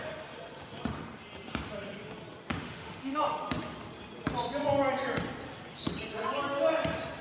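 A basketball dribbled on a hardwood gym floor, its bounces coming roughly once a second and echoing in the large hall, with short high sneaker squeaks in between.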